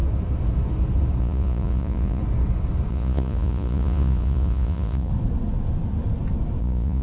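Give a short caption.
Steady low rumble of a moving double-decker express train heard from inside the coach.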